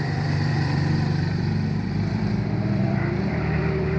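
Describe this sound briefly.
Motorcycle engines accelerating through hairpin bends, their pitch rising and dropping again with each gear change.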